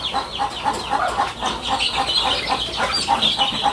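A brood of ten-day-old chicks peeping continuously: many short, high-pitched, falling peeps overlapping several times a second.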